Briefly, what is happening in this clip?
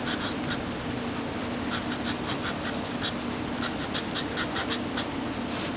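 Onoto fountain pen nib scratching on paper in short, irregular strokes as it draws.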